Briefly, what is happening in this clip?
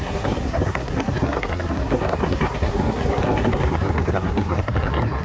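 Wind buffeting the microphone in a moving car, over the steady rumble of the car on the road.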